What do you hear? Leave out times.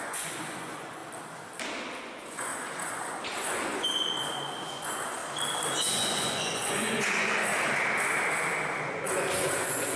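Table tennis rally: the ball ticking back and forth off bats and table in a string of quick, sharp clicks, with background voices in the hall.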